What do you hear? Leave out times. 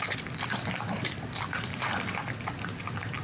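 Pit bull chewing half a raw chicken, crunching through the bones with frequent wet chomps and sharp cracks.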